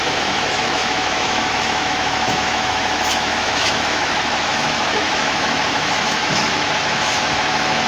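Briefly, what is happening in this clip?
A steady mechanical hum with a constant thin whine running through it, like a running fan or air-conditioning unit, with a few faint clicks scattered through.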